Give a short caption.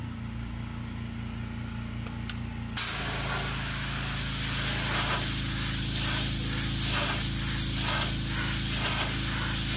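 Pressure washer with its motor humming steadily.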